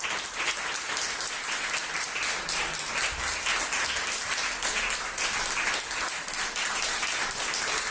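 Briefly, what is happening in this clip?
Audience applauding: dense, steady clapping at an even level throughout.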